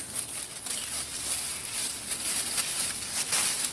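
Dry leaves and debris crunching and crackling as they are scooped out by hand, in an irregular run of crackles.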